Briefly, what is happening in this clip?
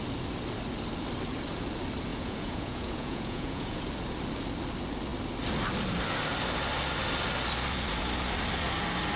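Wood-Mizer LT35 sawmill running.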